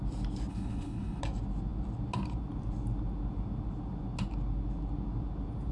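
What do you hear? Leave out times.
Four short, sharp clicks or taps.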